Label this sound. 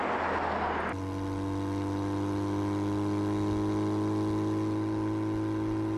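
car engine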